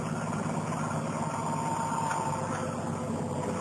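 Engine of a Toyota Land Cruiser 40-series 4x4 running steadily at low revs as it crawls through a sandy rut, with no revving.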